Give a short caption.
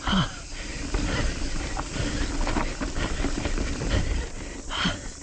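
Ride down a dirt mountain-bike trail heard from the rider on a Nukeproof Scout 275 hardtail: wind rushing over the microphone and tyres on dirt, with frequent knocks and clatter from the rigid-rear bike over rough ground.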